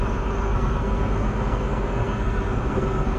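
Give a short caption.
Electric passenger train running along the track: a steady low rumble of wheels on rail with a steady mechanical hum made of several held tones.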